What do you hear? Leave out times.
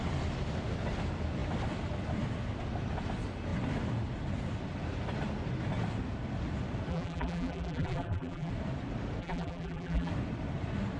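BNSF freight train of enclosed autorack cars rolling past, with a steady low rumble and frequent wheel clacks over the rail joints.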